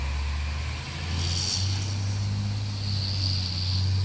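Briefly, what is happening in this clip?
Pierce fire engine-tanker's diesel engine running as the truck pulls out of the station and drives off.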